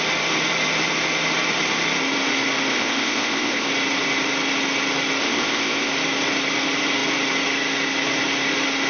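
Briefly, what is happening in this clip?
Personal blender's motor blending chunks of beetroot, pineapple, ginger and citrus with a little water into juice. Two short pulses that each die away.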